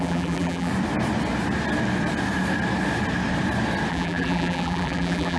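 Domestic cat purring steadily and close up as its chin and cheek are scratched, a low continuous rumble of rapid pulses.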